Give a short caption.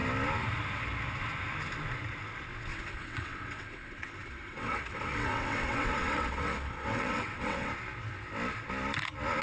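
Dirt bike engine revving up and down continually as the throttle is worked on a rough trail, with scattered knocks and rattles from the bike over the bumps.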